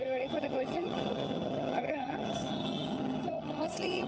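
Voices talking over the steady noise of road traffic running nearby.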